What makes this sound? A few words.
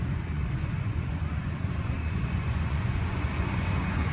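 background noise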